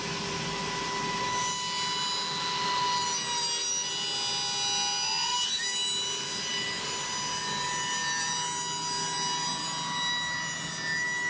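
Wood copy shaper's spindle cutter running at speed and cutting the edge of a wooden brush block: a steady high whine over the rasp of wood being shaped. A pitch glides upward about five and a half seconds in.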